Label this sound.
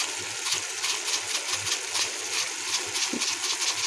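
stirring spatula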